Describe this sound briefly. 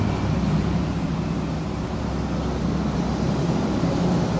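Steady low hum of road traffic.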